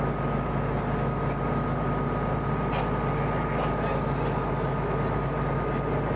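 Steady low rumble of an idling vehicle engine, with a thin constant whine over it and a few faint ticks about two and a half to three and a half seconds in.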